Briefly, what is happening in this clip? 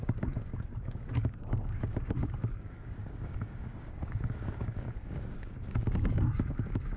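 Mountain bike riding over a rough, loose trail: a constant clatter of the tyres, frame and drivetrain knocking over stones and roots, under a heavy rumble of wind buffeting the helmet camera.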